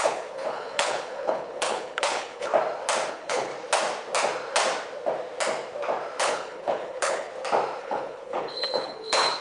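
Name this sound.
jump rope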